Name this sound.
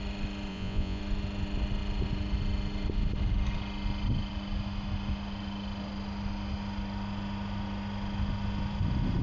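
hydraulic pump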